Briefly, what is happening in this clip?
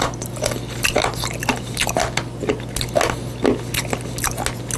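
Close-miked chewing of raw warty sea squirt (mideodeok).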